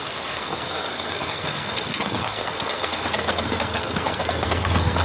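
Hoofbeats of a racking stallion singlefooting along a dirt track: quick, even four-beat footfalls that grow louder from about halfway in as the horse comes nearer.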